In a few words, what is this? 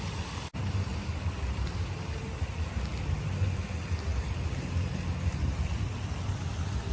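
fountain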